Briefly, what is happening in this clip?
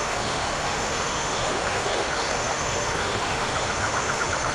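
Steady rush of river water.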